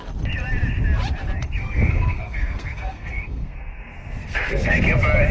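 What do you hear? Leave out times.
Single-sideband voice of another ham on the 20-metre band, coming from the Icom IC-703 Plus transceiver's small external speaker.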